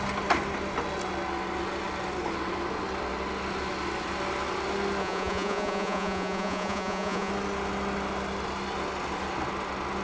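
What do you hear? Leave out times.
A Ponsse Buffalo Alpine forest forwarder's 286-hp diesel engine running steadily while the hydraulic crane works, with sharp wooden knocks as the grapple takes hold of logs.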